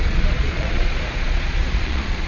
Yugang Rd., Su’ao Township - Selling fish sounds
At intersection, Selling fish sound, rainy day, Zoom H4n+ Soundman OKM II
Yilan County, Taiwan